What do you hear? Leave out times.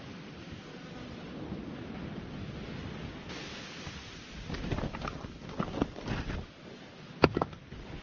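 Split firewood pieces knocking against each other in a run of sharp separate clacks as they are stacked into a small fire, over a steady noise of surf and wind.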